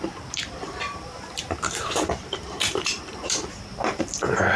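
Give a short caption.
Close-up eating sounds of a person eating curry and rice by hand.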